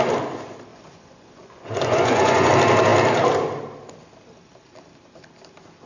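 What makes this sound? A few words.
sewing machine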